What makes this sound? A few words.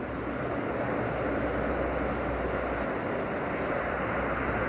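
train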